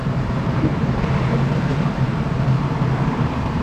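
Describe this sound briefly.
SANY tracked excavator's diesel engine running steadily under load, with scattered metallic clanks and knocks from its tracks and bucket.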